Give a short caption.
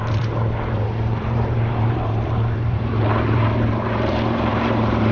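A B-25 Mitchell bomber's twin Wright R-2600 radial engines running through a low pass.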